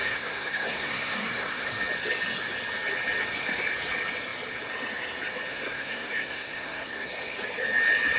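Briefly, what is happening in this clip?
Tresemmé Salon Smooth Professional hair dryer running steadily, a rush of blown air over a steady high motor whine.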